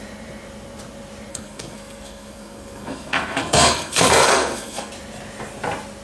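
PL8 push-down vegetable chopper's lid pressed hard, forcing celery pieces through its dicing blade grid: a loud clatter of knocks lasting about a second, about three seconds in. A few light plastic clicks come before it and a smaller knock near the end.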